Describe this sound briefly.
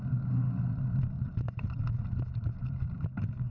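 Steady low rumble of a mountain bike riding over dirt and slickrock, picked up by a camera on the moving bike with wind on its microphone, with scattered short knocks and rattles from the tyres and bike over the rough ground.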